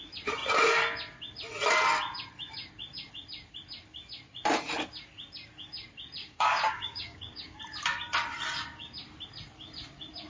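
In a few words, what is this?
cooking pots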